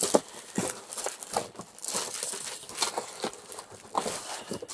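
Cardboard and plastic packaging rustling and scraping, with irregular light knocks, as a tightly packed item is worked loose and pulled out of a cardboard box.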